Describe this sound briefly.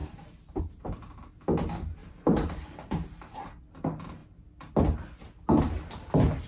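High-heeled shoes stepping on a wooden floor.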